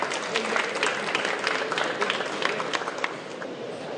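Small audience applauding, the clapping thinning out and stopping a little after three seconds in.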